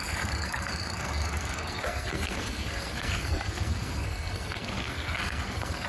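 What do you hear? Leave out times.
Amtrak Wolverine passenger train passing: a steady low rumble with occasional sharp clicks of wheels over the rail.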